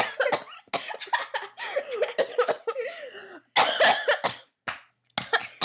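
A girl coughing hard in repeated fits, choking on a piece of pastrami that went down while she was laughing with it in her mouth. The strongest fit comes about three and a half seconds in.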